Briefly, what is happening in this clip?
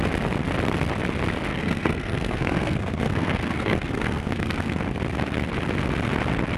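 Wind rushing over a helmet-mounted camera's microphone on a moving motorcycle.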